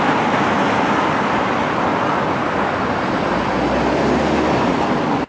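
Steady background traffic noise from the city, with a low rumble swelling briefly about four seconds in; it breaks off abruptly near the end.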